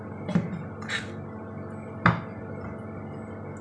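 Raw chicken pieces being placed into an aluminium pot: four short, soft knocks and squishes, the sharpest about two seconds in, over a steady low hum.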